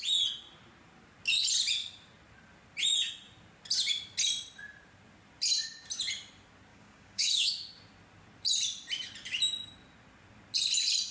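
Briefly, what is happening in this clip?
Peach-faced lovebirds calling.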